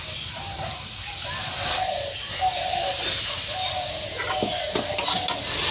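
Steady hiss of a steel wok of hot water over a straw-fired clay stove as rice flour goes in. Then a ladle knocks and scrapes against the wok several times near the end, stirring the flour into the water to make dough.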